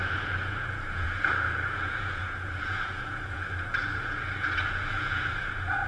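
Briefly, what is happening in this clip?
Steady hum of an indoor ice rink, with a few faint, sharp clicks of sticks and puck from play at the far end of the ice.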